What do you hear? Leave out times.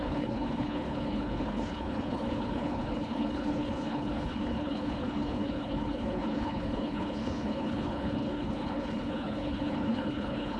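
Steady mechanical hum with several held tones over an even rushing noise, unchanging throughout, with a few faint ticks.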